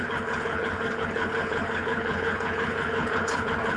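A fishing boat's inboard engine running steadily at a constant pitch, with a fast, even pulsing.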